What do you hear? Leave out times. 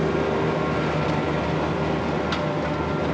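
Baumalight MP348 PTO forestry mulcher on a TYM T25 compact diesel tractor, running steadily with a continuous drone while the rotor shreds brush and leaf litter, punctuated by scattered sharp cracks and snaps as branches are chewed up.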